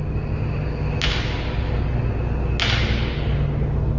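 Two sharp clicks about a second and a half apart, each trailing off in the echo of a large hall, over a low steady hum.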